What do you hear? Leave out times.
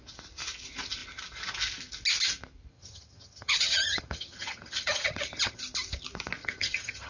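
Pomeranian puppy scrabbling about on a fleece blanket: irregular rustles and scratches with scattered squeaky noises.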